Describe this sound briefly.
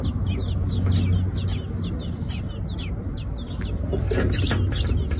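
American robin nestlings begging at the nest.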